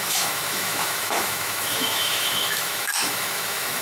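Steady low hiss with a sharp click about a second in and two short rustling hisses, one near the start and one about three seconds in, from a small object being handled.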